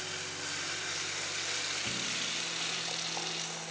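Steaming hot liquid poured from a small stainless-steel pot into a cup, a steady splashing rush that fades near the end.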